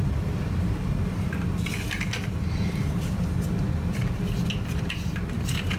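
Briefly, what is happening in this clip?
Small metal screws and nuts clicking and clinking together as they are picked through and handled, in short scattered clusters, over a steady low hum.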